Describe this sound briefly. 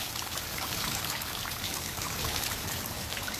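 Steady rain falling into shallow puddles, heard as a continuous hiss of many small drop ticks.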